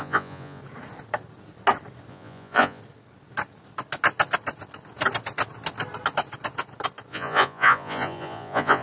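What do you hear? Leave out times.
Metal spoon stirring a thick flour-and-water batter in a bowl, clicking and scraping against the bowl in quick irregular strokes.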